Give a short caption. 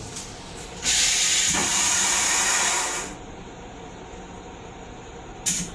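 Flush of the toilet in a Metro-North M8 railcar restroom.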